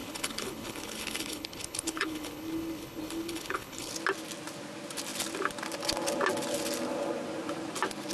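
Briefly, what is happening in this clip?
Plastic bags crinkling and rustling as wet plants are unpacked and handled by hand, with scattered light clicks and ticks.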